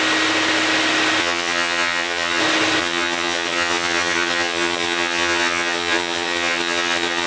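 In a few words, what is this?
electric motor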